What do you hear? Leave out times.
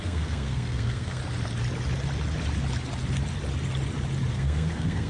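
Muddy floodwater running across a field after heavy rain, a steady rushing wash with a low rumble underneath.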